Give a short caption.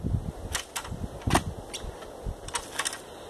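Clamshell post-hole digger working a planting hole: scattered sharp clacks and knocks from its blades and handles.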